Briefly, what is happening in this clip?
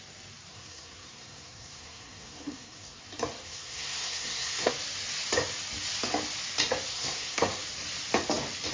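Chopped vegetables (onion, carrot, capsicum, tomato) sizzling in oil in a kadai.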